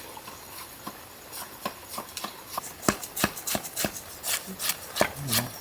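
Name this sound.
chopping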